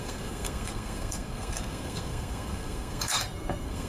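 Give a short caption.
Light clicks and taps from handling a roll of masking tape and baking paper on a tabletop, scattered through.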